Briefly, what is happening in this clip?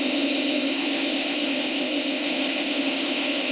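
CNC single-head window-profile cutting saw running with a steady motor hum while its blade cuts a metal profile.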